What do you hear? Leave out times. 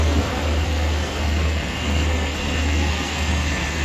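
Network Rail multi-purpose vehicle (MPV), a diesel rail unit, approaching and running through the platform.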